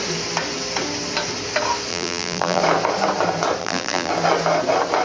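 Chopped onion, garlic, red bell pepper and tomato sizzling in hot olive oil in a pan, with a utensil clicking and scraping against the pan as the vegetables are stirred. The stirring gets busier about two and a half seconds in.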